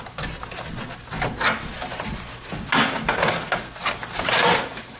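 Plastic motorcycle body panels knocking and rubbing against each other as a knee cover is worked into place by hand. There is a sharp click about three seconds in and a louder rub near the end.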